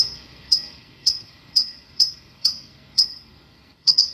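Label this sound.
lovebird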